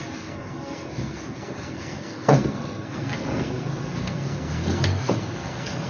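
Wooden stretcher frame knocking down flat onto a workbench once, sharply, about two and a half seconds in, followed by a few lighter wooden knocks and clicks as the frame and an industrial stapler are handled.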